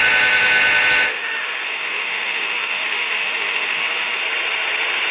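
HO-scale Dash 8 diesel locomotive model's sound-system horn blowing and cutting off about a second in. It is followed by a steady running noise from the model train.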